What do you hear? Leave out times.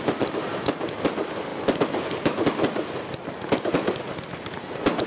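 Aerial fireworks going off in a rapid barrage.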